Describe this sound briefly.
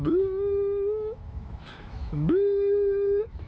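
A man's voice gives five loud, held calls.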